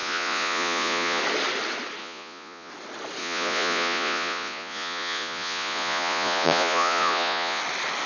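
Sea surf washing on a beach: a steady rushing noise that dies down about two and a half seconds in and swells back.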